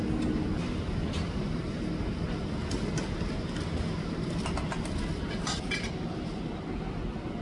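Metal spoon clinking several times against a metal bowl, over a steady low rumble of background noise.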